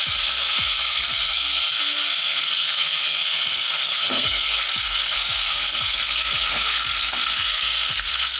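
Fresh curry leaves and mustard seeds frying in hot mustard oil in a pan: a steady, loud sizzle with frequent small crackles.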